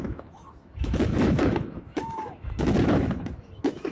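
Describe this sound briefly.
Aerial fireworks display.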